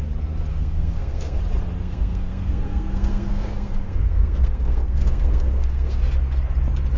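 Volkswagen Kombi van on the move, its engine running with a steady low drone under road noise.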